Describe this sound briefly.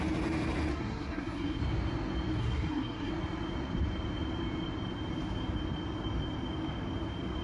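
City-centre street ambience.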